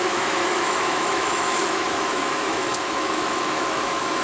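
Twin electric radiator fans in a Subaru Impreza's engine bay running steadily, switched on through the MegaSquirt ECU's test mode: an even rush of air with a faint steady whine.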